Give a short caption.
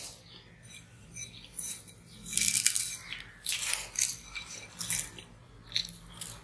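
Close-up mouth sounds of a person eating porota with honey by hand: irregular chewing, smacking and finger-licking, with sharp clicks scattered through.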